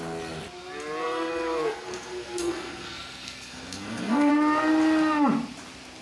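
A cow mooing in three calls: one that ends under half a second in, a shorter wavering moo, then the loudest, a long moo near the end that rises, holds steady and drops away.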